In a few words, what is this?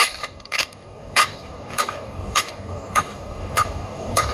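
tin can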